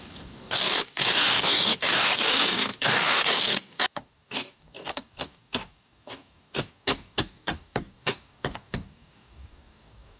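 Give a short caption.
Snow brush sweeping snow off a car: a few long, loud strokes.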